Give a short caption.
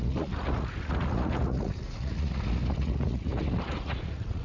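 Mondraker Chaser e-mountain bike descending a rough forest trail at speed: a continuous rumble and rushing wind on the microphone, broken by uneven knocks and rattles as the bike hits roots, stones and drops.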